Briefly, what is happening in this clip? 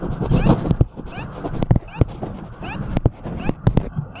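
Pen stylus writing on a tablet: a run of irregular sharp taps with short scratchy strokes between them.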